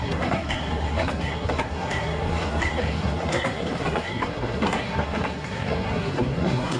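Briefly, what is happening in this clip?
Diesel freight locomotive sounding its horn for a grade crossing.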